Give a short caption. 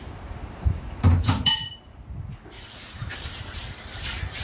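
Table and handling noises while a meal is eaten.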